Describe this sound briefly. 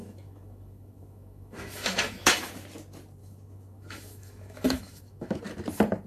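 Handling sounds: a cloth bag being rustled and folded and a cardboard box moved about.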